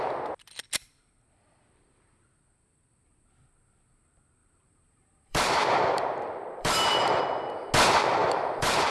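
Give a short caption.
9mm subcompact pistols (SIG P365, Smith & Wesson M&P Shield, Glock 43) firing single shots in three strings: about ten shots, a pause, about eight more, a longer pause.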